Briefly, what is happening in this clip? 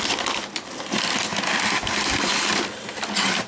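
Packing paper and a corrugated cardboard box being handled, with rustling and crinkling and small knocks, as a boxed model is worked out of the shipping carton.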